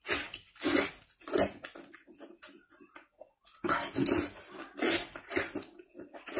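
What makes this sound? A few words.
eating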